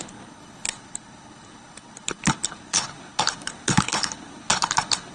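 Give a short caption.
Typing on a computer keyboard: runs of quick key clicks broken by short pauses.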